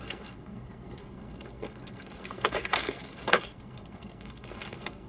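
Small hard objects clattering as someone rummages through tools in search of tweezers: a few sharp clicks and knocks between about two and three seconds in, over a steady low hum.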